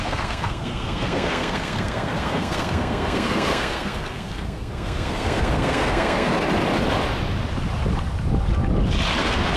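Surf washing onto a beach, swelling and falling with each wave, with wind noise on the microphone.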